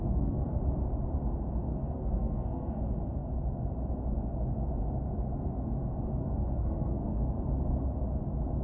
Vilnius, Lithuania, kartodrom
Inside kartodrom. My kid riding karting. LOM geophone placed on windowsill inside the kartodrom.
Vilniaus miesto savivaldybė, Vilniaus apskritis, Lietuva, 28 May, ~12:00